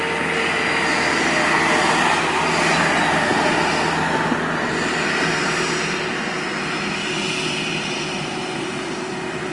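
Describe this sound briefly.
Airbus A320's IAE V2500 turbofan engines running at low power as the airliner taxis: a steady whine over a rush of jet noise.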